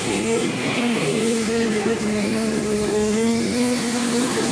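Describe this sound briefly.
Pro Stock pulling tractor's turbocharged diesel engine running at full load while pulling the sled. Its pitch climbs slowly through the pull.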